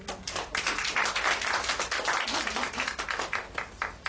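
A small audience clapping, building up within the first second and tapering off near the end.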